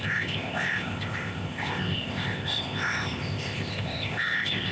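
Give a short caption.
Crows cawing, short calls repeated at irregular intervals, with smaller birds chirping higher up, over a steady low rumble.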